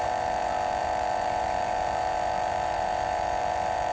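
A steady, even hum made of several fixed tones, holding unchanged without a break.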